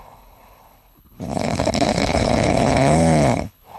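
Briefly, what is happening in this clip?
Grey cat snoring in its sleep.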